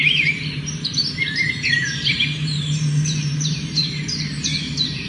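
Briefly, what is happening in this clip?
Wild birdsong and chirping from a bird video played through computer speakers: many short chirps and whistled calls over a steady low hum.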